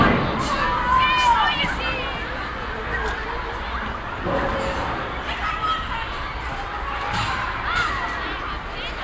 Helmut-Schmidt-Allee, München, Deutschland - Freiham at Noon
A construction site in the immediate vicinity of the education campus at lunchtime in Freiham